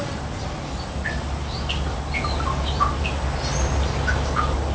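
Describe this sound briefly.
Backyard birds chirping: scattered short, high call notes at varying pitches throughout, over a steady low hum.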